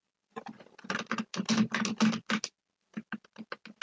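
Computer keyboard keys clicking in a quick run, followed by a few fainter clicks near the end: keystrokes copying the selected text and pasting it in several times.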